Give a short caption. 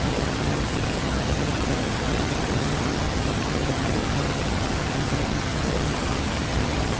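Steady hiss of background noise, with a faint steady hum underneath.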